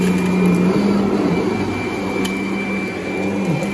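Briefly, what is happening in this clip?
Kirby Sentria upright vacuum running on carpet: a steady motor hum with a high whine, the hum dipping briefly in pitch now and then.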